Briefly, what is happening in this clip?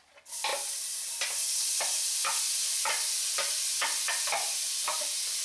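Chopped onions tipped into hot oil in a stainless steel pot: a few light knocks.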